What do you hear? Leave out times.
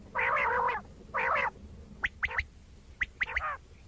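Quail calling over and over in short, clipped notes, often in quick runs of two or three.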